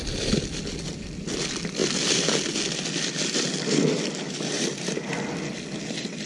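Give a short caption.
Thin plastic bag crinkling and rustling as hands squeeze food out of it, with a few sharp clicks from the handling.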